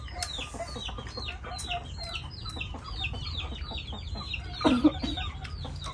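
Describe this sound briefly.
Chickens calling in a steady stream of short, high, falling peeps, with occasional metallic clinks of a cooking utensil against a pan during stir-frying, over a low steady hum.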